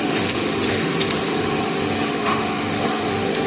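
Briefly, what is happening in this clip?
Steady mechanical hum of a small motor.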